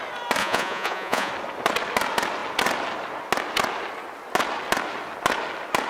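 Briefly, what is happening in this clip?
Aerial fireworks display.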